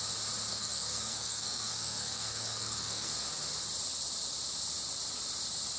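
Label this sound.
insects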